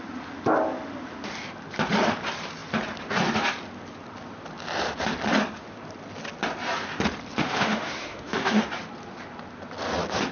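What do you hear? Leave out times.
Steady low hum with scattered sharp clicks of metal tongs handling fried breaded bread croquettes.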